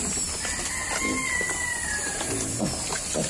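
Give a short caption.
Piglets grunting as they root and graze in wet grass, in short low bursts.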